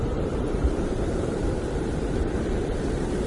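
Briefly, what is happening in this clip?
Snowstorm wind blowing steadily with a deep, rumbling base, and faint whistling tones that slowly rise and fall above it.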